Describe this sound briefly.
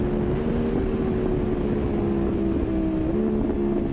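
A sport bike engine accelerating hard.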